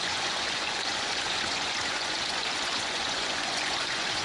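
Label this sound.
rain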